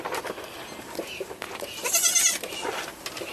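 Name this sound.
goat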